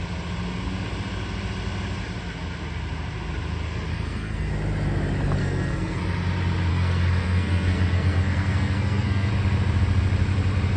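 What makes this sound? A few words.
truck engine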